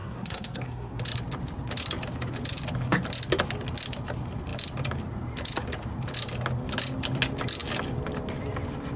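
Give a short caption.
Ratchet wrench clicking in quick, irregular runs, with some metal scraping, while turning a spark plug in a Ford 5.4 V8. A steady low hum runs underneath.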